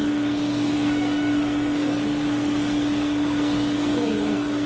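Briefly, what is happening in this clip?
Hydrotherapy pool's pump motor running with a steady hum over a continuous rush of moving water.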